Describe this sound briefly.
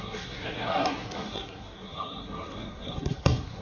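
Soccer ball being kicked and struck during five-a-side play on artificial turf.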